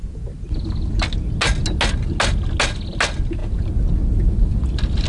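A small hand blade or hatchet striking bamboo: six sharp, evenly spaced chops, a little over two a second, over a low steady rumble.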